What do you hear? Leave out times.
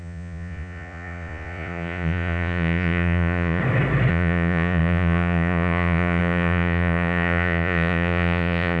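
Steam locomotive running.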